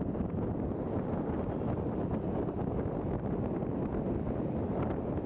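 Heavy wind buffeting the microphone of a camera on a moving vehicle, with the rumble of driving underneath; a loud, unbroken rush.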